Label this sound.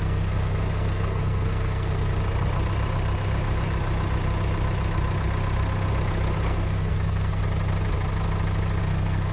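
tractor engine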